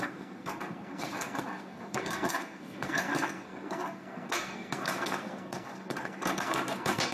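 Boxing gloves striking a padded wall target in quick, irregular flurries of punches. One hard single punch comes about halfway through, and a fast burst of blows near the end.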